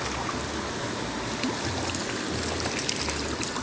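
Small brook rushing steadily, with a few faint clicks.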